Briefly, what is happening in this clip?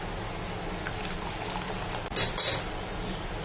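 Thick mango custard pouring from a steel pot into a ceramic bowl.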